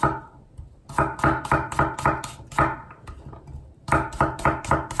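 Chef's knife slicing peeled garlic cloves on an end-grain wooden cutting board: quick knocks of the blade on the board, about four or five a second, in two runs with a pause of about a second between them.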